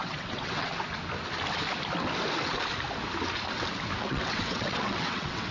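Feet wading and splashing through a shallow, rocky creek, irregular splashes over the steady rush of flowing water, a little louder from about one and a half seconds in.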